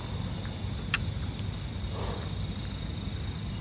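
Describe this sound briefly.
Night insect chorus.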